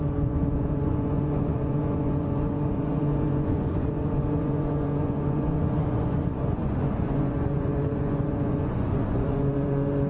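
Small 50cc scooter engine running at a steady pitch while cruising, heard from on board over the rush of wind. The engine note breaks briefly about six and a half seconds in and again a couple of seconds later, then carries on at the same pitch.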